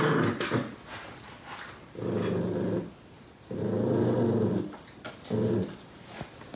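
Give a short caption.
A pet growling: about six low, drawn-out growls with short gaps between them.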